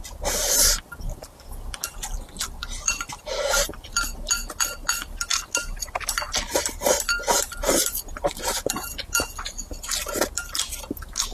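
Close-miked eating: wooden chopsticks clicking and scraping against a ceramic rice bowl as the last of the rice is pushed into the mouth, with chewing between the clicks.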